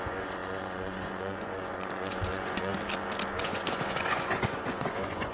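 A lure-coursing machine's motor runs with a steady hum and a wavering whine. From about two and a half seconds in, a rapid crunching patter of running feet on packed snow comes in.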